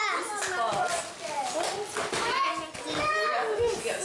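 Young children's high-pitched voices chattering and exclaiming excitedly, without clear words, with a single click a little past halfway.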